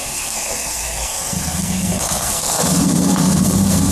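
Chopped broad beans and grated coconut sizzling in a pan, stirred with a wooden spatula. The stirring gets louder about three seconds in.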